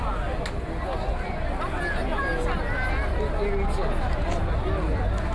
Zhongshan S. Rd., Taipei - Protest
Protest, Roads closed, Sony PCM D50 + Soundman OKM II
Zhongzheng District, Taipei City, Taiwan